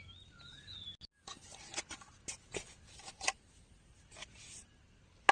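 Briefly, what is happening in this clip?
A few sharp knocks and clacks as metal camping bowls and a wooden cutting board are set down.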